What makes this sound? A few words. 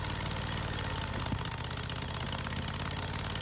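wood chipper engine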